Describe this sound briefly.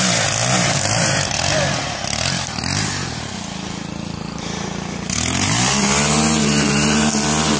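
Handheld petrol strimmer engine running, its pitch wavering up and down as it is throttled while cutting grass.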